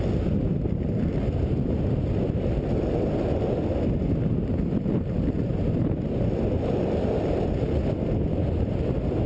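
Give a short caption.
Steady rush of wind on the microphone of a camera worn by a skier running downhill, mixed with the hiss of skis over groomed snow.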